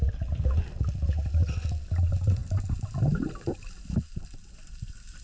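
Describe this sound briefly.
Underwater sound picked up through an action camera's waterproof housing during a dive.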